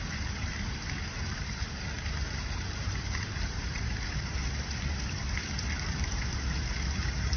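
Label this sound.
fountain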